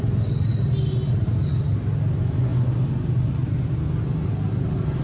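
Steady low rumble of an engine running, unchanging throughout, with a few faint, brief high chirps about a second in.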